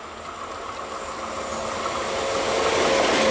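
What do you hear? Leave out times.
A freight train passing close by.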